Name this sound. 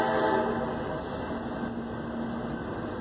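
train horn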